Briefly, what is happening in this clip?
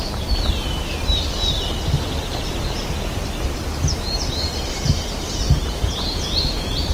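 Songbirds singing: many short, quick chirps and trills that fall in pitch, overlapping throughout, with a low rumble underneath.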